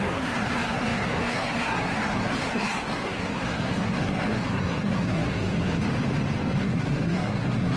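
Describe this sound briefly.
Freight train of louvered box vans rolling past on the track.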